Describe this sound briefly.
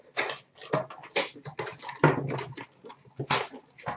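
Hockey card box and foil card packs being handled and opened: a run of short crinkles, taps and rustles.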